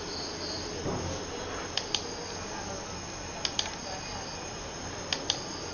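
Computer mouse clicked three times, each a quick double click about a second and a half apart, over a steady high-pitched whine and low hum.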